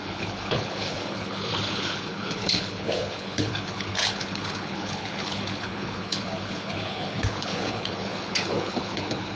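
Irregular sharp clicks and light knocks from an opened computer power supply's circuit board and metal case being handled, about a dozen in all, the loudest about two and a half seconds in, over a faint steady low hum.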